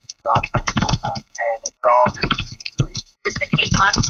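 A person talking in short phrases, with some clicks among the words.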